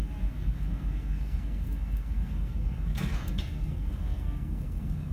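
Steady low rumble of a car ferry's engines, heard on board, with a short burst of rushing noise about three seconds in.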